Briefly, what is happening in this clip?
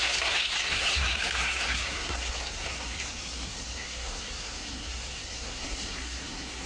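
Wall-hung Twyford Sola toilet flushing a bowl of toilet paper.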